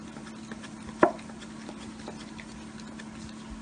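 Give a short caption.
Shiba Inu licking out a plastic yogurt cup: soft wet licking with a few sharp clicks of tongue and muzzle against the plastic.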